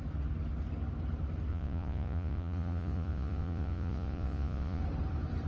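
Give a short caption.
Diesel freight train passing slowly.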